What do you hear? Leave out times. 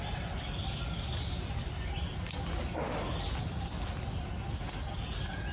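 Small birds chirping in short, high, repeated calls over a steady low rumble.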